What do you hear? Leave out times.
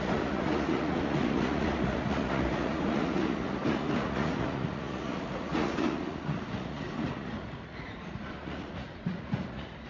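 R46 subway train pulling out of the station.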